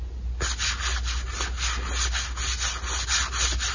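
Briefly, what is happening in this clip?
1984 Donruss cardboard baseball cards slid off a stack one at a time by hand.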